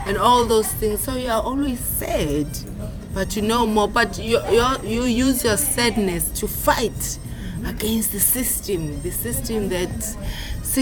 Bat Centre, South Beach, Durban, South Africa - Faith for complete freedom...
The terrace of the BAT centre. Overlooking Durban's port. Jazz form the Cafe Bar. And April's elections in South Africa approaching. The Durban poet, writer and activist Faith ka-Manzi talks about her vision of complete freedom and her wish for political education of young people. Attitudes of "don't say a word!" are lingering not only in old township stories; which, none the less, she also tells. Faith ka-Manzi has been engaged in numerous political campaigns and is particularly concerned about issues of gender and sexual rights.
22 February 2009, ~14:00